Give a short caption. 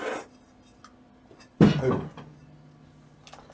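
Mouth and breath sounds of someone eating: a short breathy burst, a longer airy blow.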